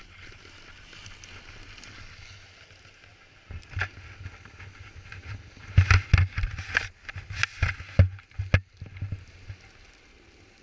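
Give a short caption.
Snowboard sliding and scraping over packed snow, with wind on the microphone.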